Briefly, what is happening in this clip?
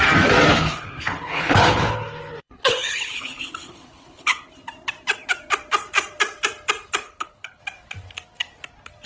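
Two cats scuffling.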